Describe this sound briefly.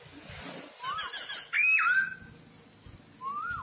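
Black-throated laughingthrush singing: a run of short, clear upswept whistles.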